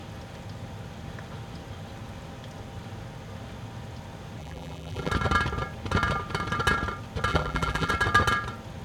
Sound effects > Objects / House appliances
Subject : A cooking pan with a lid (probably to jar some stewed fruit), bobbing as the steam goes out. Date YMD : 2025 September 08 Location : Gergueil 21410 Bourgogne-Franche-Comté Côte-d'Or France. Sennheiser MKE600 with stock windcover P48, no filter. Weather : Processing : Trimmed and normalised in Audacity.